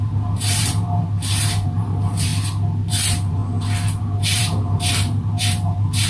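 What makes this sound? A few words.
safety razor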